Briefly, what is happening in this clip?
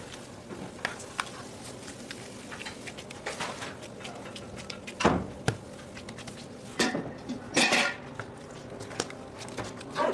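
Kitchen work sounds: scattered knocks and clinks on a stainless-steel worktable as dough is handled, over a steady hum.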